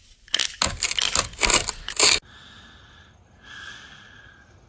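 Small hand winch on home-made composite dinghy davits ratcheting, a run of sharp clicks as the dinghy is hoisted, stopping a little over two seconds in. After that only faint hiss remains.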